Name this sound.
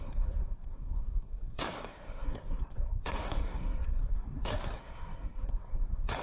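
pistol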